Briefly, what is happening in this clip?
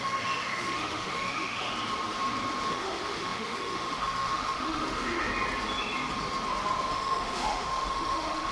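Model railway train running on the layout, its small electric motor giving a steady whine over the rumble of wheels on the track.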